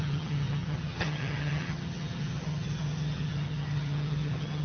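Steady low engine hum, like a motor vehicle running, with a single click about a second in followed by a short hiss.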